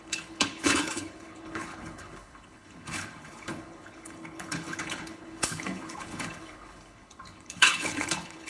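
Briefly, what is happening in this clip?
Irregular clacks and knocks of metal tongs against a stainless steel steamer pot as live blue crabs are lifted from sink water and dropped in, with water dripping and splashing, over a faint steady hum.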